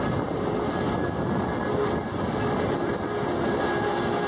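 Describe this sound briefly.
Open-sided tram running along a road.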